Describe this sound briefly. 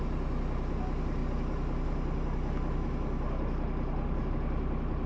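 Dennis Dart SLF single-deck bus's diesel engine heard from inside the saloon.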